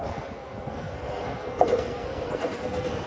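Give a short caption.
Keihin-Tohoku Line electric commuter train running past, growing louder, its wheels knocking over the rail joints.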